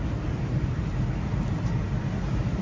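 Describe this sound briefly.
Steady low rumble of a moving passenger train, heard from inside a Budd dome car as it runs along the track.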